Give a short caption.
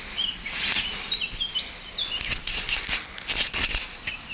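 Handling noise from fingers on a small handheld camera: clicks and rustles over a steady hiss and rumble.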